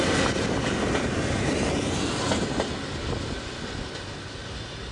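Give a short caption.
Sr3 electric multiple unit rolling past on the rails, its wheels clicking over the rail joints.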